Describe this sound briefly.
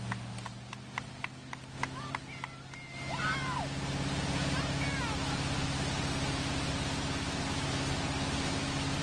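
Towboat engine running under way.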